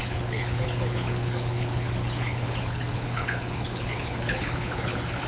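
Indoor room tone: a steady low hum with faint scattered ticks and clicks.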